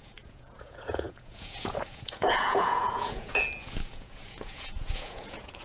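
Sipping and slurping coffee from a ceramic mug, with a sharp, loud sound about two and a half seconds in. About a second later the mug is set down on the table with a short ringing clink.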